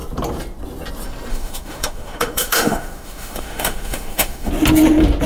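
Scattered metal clicks and knocks from the Char-Griller Akorn kamado's steel ash pan as it is unlatched and lowered from under the firebox. A brief low hum comes about five seconds in.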